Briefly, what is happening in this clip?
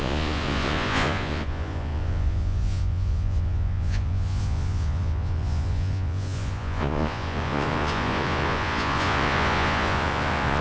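Morris Minor's engine and road noise heard inside the car while driving, a steady low engine note whose pitch shifts several times as the car speeds up and slows.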